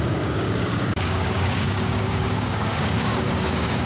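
Lifted 1971 Ford pickup mega truck's engine running steadily at a low, even speed, with a brief drop-out about a second in.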